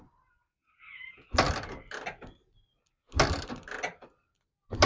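Three kicks on a Suzuki motorcycle's kickstarter, about every one and a half to two seconds. Each one turns the engine over briefly without it catching. The engine is hard-starting from lost compression and has just had its carbon deposits cleaned.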